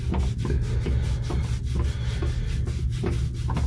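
A wet cloth towel scrubbed briskly back and forth over a soaped, wet forearm, in quick repeated rubbing strokes.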